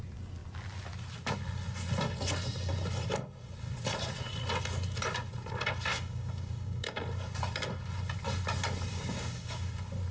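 Scattered light knocks and rustles, about a dozen, over a steady low hum.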